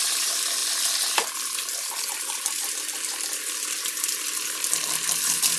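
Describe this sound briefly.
Water jetting from the outlet hose of a homemade pump driven by a used washing-machine motor, spraying and splashing into a tub in a steady rush.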